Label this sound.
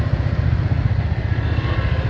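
motorcycle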